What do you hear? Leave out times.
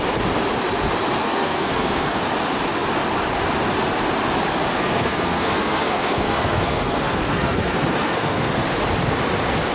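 River whitewater rapids: a steady rush of churning water.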